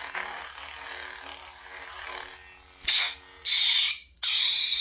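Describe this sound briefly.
Lightsaber sound font playing through a custom Proffie v2 saber's 22 mm Nano Elite speaker. A faint steady hum comes first.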